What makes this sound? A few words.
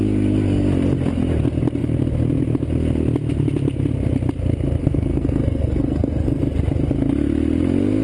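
ATV engine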